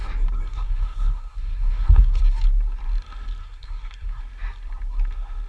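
Heavy wind rumble on the microphone of a dirt bike riding in snow, with the engine faintly heard beneath it. A single dull thud comes about one and a half seconds in.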